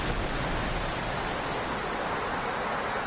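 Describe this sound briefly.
Thousands of match heads in a matchstick-built cannon model flaring up almost at once.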